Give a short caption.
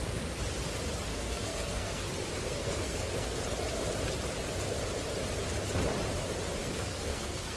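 Steady rain.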